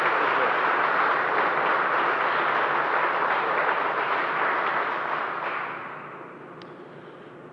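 A small audience applauding, the clapping fading away about five and a half seconds in.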